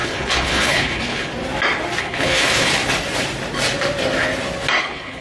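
Plastic shopping bags and packaging rustling as dishes are unpacked, with two sharp clinks of ceramic plates knocking together, the second one near the end and the louder.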